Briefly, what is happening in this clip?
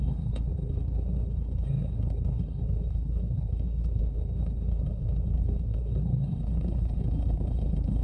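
1954 Dodge M37 Power Wagon's flathead straight-six idling steadily.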